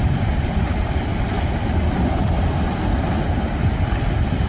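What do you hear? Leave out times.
Sea waves washing against breakwater rocks: a steady rushing surf with a deep rumble.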